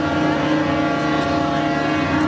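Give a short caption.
Many ship horns sounding together in one long, steady chord of several pitches.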